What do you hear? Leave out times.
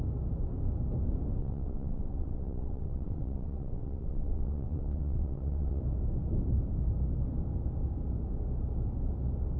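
Mercedes-Benz Actros 1848 truck heard from inside its cab while cruising at about 90 km/h: a steady, low drone of engine and road noise.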